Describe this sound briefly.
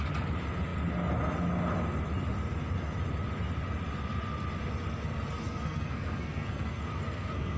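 An engine running steadily: a constant low drone with a steady whine above it.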